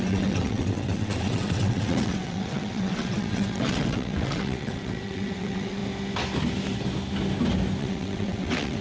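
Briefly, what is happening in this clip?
Mercedes-Benz Econic bin lorry with a Geesink rear-loading body standing with its engine and hydraulics running in a steady hum, with scattered knocks and clatters from the rear bin lift as 1100-litre bins are handled.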